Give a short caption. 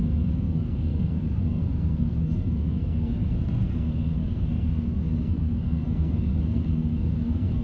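Shinkansen bullet train running: a steady, loud low rumble.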